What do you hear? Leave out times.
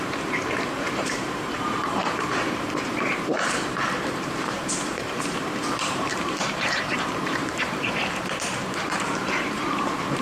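Cats chewing and crunching fish bones and scraps, an irregular run of sharp crunches and clicks.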